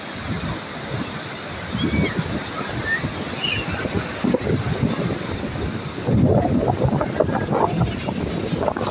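Surf breaking and washing up a sandy beach, with wind buffeting the microphone. The buffeting gets louder and gustier from about six seconds in.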